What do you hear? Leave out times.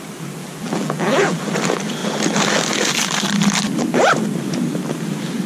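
Hands handling fishing tackle at a vest.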